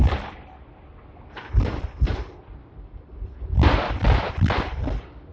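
Hong Kong double-decker tram's wheels clattering over the rail joints as it runs along the track: three groups of sharp clacks, mostly in pairs about half a second apart, with a low running hum between.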